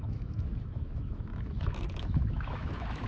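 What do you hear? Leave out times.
Kayak paddle blades dipping and pulling through the water in repeated strokes.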